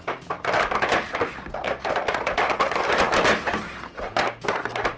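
Plastic sport-stacking cups clacking and tapping on a wooden table as they are rapidly stacked up into a six-cup pyramid and collapsed back down, a fast, uneven run of sharp clacks.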